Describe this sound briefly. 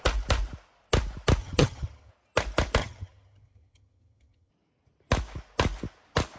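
Handgun shots fired in quick pairs while shooting an IDPA stage. There are about a dozen sharp reports.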